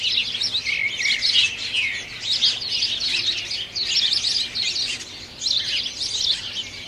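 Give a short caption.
A dense chorus of small songbirds chirping and trilling, many calls overlapping.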